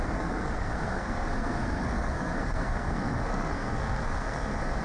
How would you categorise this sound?
Soundscapes > Nature